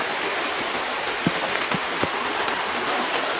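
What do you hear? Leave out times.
Steady rushing water noise, falling rain and running stream water.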